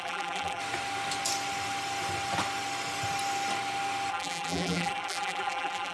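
Steady electrical hum with a constant high whine and hiss, with a few light clicks and a soft knock and rustle about four and a half seconds in as gloved hands handle the filler rod, helmet and TIG torch.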